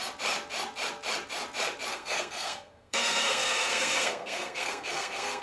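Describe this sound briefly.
Cordless drill with a hex nut-driver bit driving self-drilling hex-head screws into 18-gauge galvanized sheet steel. The motor runs with a whine that falls in pitch as the screw bites and seats.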